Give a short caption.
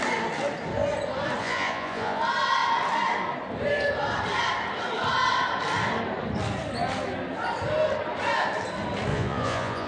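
Basketball bouncing on a hardwood gym floor during play, with voices echoing around the gym.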